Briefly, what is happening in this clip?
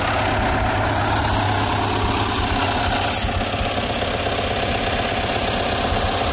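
A motor vehicle's engine running steadily.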